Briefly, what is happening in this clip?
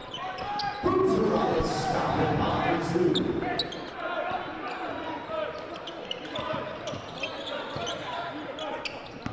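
Live game sound in a large gym: a basketball bouncing on the hardwood court amid crowd and player voices.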